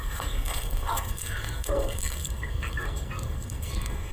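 Chickens clucking in short, scattered calls, with the loudest call near the end. Two sharp clicks come about one and a half seconds in and again near the end.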